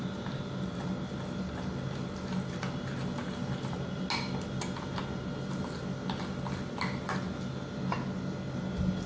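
Steel spoon stirring thick dosa batter in a glass bowl: soft scraping with scattered light clinks of the spoon on the glass, the sharpest about four seconds in and two more around seven seconds. A steady low hum runs underneath.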